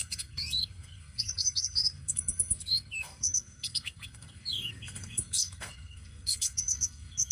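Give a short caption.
Male Van Hasselt's sunbird (kolibri ninja, 'konin') singing steadily: rapid runs of thin, high-pitched chirps, short trills and quick falling notes.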